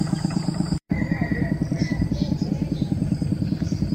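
A small engine running steadily in the background, heard as a faint, even, rapid low beat, with a brief dropout in the sound about a second in.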